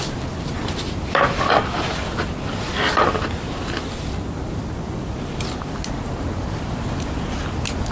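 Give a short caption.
Hands working an orchid's root mass, with a few knocks and rustles.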